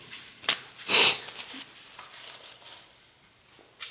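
A small sharp click, then a short nasal sniff a second in.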